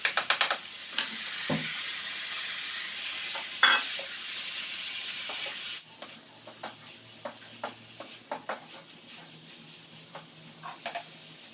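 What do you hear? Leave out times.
Food sizzling loudly as it is tipped into a wok of hot oil.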